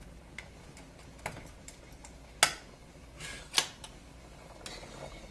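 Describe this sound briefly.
A few scattered sharp clicks and knocks of a stainless saucepan and controls being handled on a glass-top electric stove.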